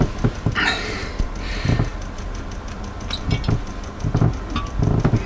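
Scattered light metal knocks and clicks as the heat exchanger of a Volvo Penta TMD22 marine diesel is worked off its mounting studs by hand and with a T-handle wrench. Two short scraping sounds come about a half and one and a half seconds in.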